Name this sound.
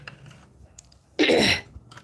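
sewing machine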